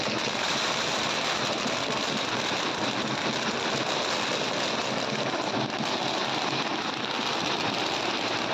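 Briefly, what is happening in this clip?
A long string of firecrackers going off in a dense, continuous rattle of rapid bangs, together with other fireworks.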